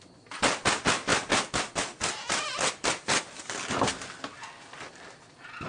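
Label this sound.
door knocking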